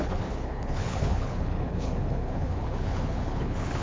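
HGV diesel engine idling, heard inside the cab as a steady low rumble while the lorry waits at red lights.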